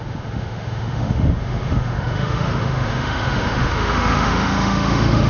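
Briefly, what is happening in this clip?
A motorcycle engine passing close by.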